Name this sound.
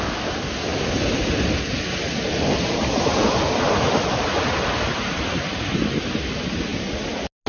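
surf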